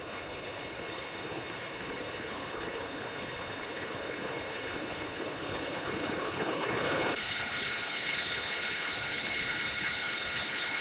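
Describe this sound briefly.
AV-8B Harrier II's Rolls-Royce Pegasus turbofan spooling up with a rising whine.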